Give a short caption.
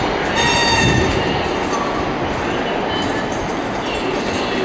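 A slow-moving passenger train of vintage coaches hauled by Class 47 diesel D1755 rolls steadily through the station pointwork, its wheels clacking and rumbling.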